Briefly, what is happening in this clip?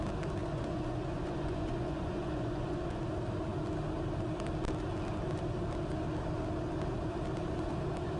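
Loud, steady rumbling noise with a constant hum, picked up by the nest-box webcam's microphone; it does not change at all, and no bird calls stand out.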